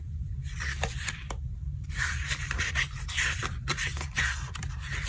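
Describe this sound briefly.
Photobook pages being flipped and handled: irregular paper rustling and scraping with small ticks as the pages turn.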